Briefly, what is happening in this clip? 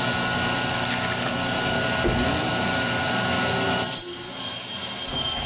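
Vertical meat bandsaw running with a steady whine of several tones while its blade cuts through lamb racks and rib bone. The sound changes a few times as racks are fed through the blade.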